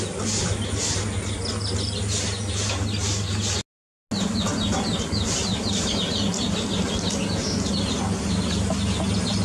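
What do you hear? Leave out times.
A brood of young chicks peeping continually around a foraging hen, many short high chirps overlapping.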